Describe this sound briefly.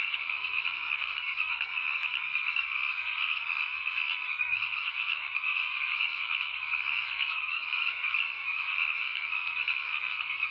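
Dense, unbroken chorus of frogs calling at night, a steady mass of rapid, fine pulsing with no single call standing out.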